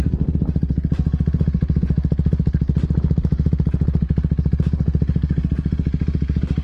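KTM Duke 390's single-cylinder four-stroke engine idling steadily, loud, with a rapid, even beat, its exhaust's dB killer removed.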